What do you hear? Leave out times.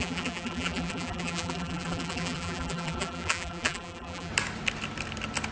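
Keys of an Azio MK Mac mechanical keyboard being typed.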